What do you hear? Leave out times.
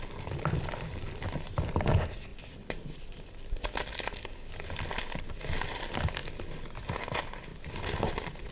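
Reformed gym chalk crushed in the hands, crunching and crackling without a break as the pressed chalk chunks crumble into pieces and powder.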